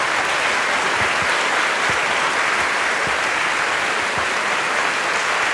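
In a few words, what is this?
audience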